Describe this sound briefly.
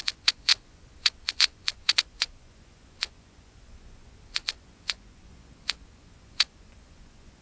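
Soviet DP-66 Geiger counter clicking as it measures a 1970s camera lens.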